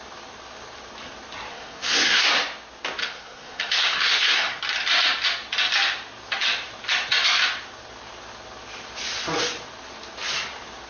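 Workshop handling noise in short, irregular bursts: a cordless driver being set down on a wooden 2x4 frame, scrapes and knocks against the wood, and a small plastic bag of hardware rustling near the end. No motor runs for any length.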